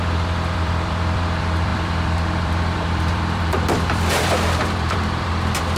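Car crusher's power unit running with a steady low hum as the lid presses down on a Chevrolet Cavalier. From about three and a half seconds in, irregular sharp cracks and crackling start as the car's body begins to give under the lid.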